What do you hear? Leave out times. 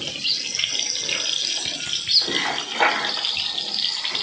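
Stone roller scraping and knocking on a stone slab as whole spices are ground, over a steady hiss.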